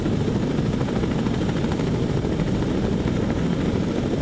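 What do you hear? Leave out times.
CH-46 Sea Knight tandem-rotor helicopter running on the ground with its rotors turning: a loud, even rotor and turbine noise with no change in pitch.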